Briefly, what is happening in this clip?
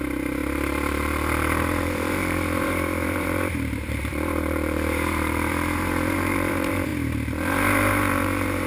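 Quad (ATV) engine running and revving up and down while riding a rough, wet trail.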